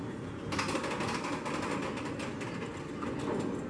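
Mine-train roller coaster train climbing the lift hill, with low rumbling and a rapid run of sharp clacking clicks from the lift track that starts under a second in.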